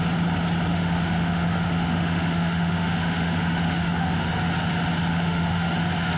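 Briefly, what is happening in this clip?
Don-1500 combine harvester at work, its diesel engine running steadily under load with a deep even hum, over the rush of the threshing gear and straw being thrown out behind.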